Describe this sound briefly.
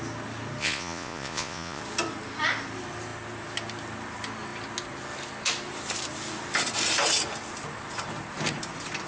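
Pneumatic wrench on a long extension loosening bumper mounting bolts.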